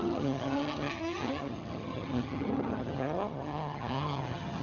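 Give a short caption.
Super GT GT500 race car engines revving hard and falling back over and over.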